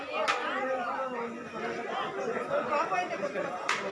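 Crowd chatter: many people talking at once, with a sharp click about half a second in and another near the end.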